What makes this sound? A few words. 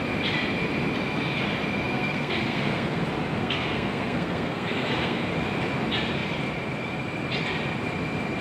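subway train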